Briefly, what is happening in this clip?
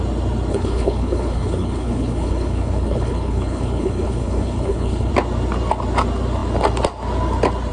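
Steady low machine hum of cafe equipment.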